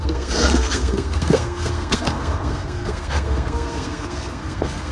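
Gloved hands open a small cardboard box and pull a new engine thermostat out of its plastic wrap: scattered rustles and clicks of cardboard flaps and crinkling plastic, busiest in the first second. A steady low hum runs underneath.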